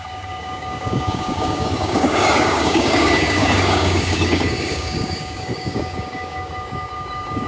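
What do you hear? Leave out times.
Level-crossing warning bells ringing steadily while an Alstom LINT 41 diesel multiple unit passes.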